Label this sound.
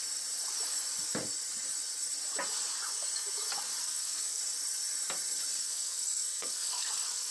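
hiss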